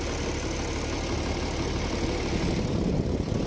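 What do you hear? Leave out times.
Old truck diesel engine idling steadily, heard up close in the engine bay.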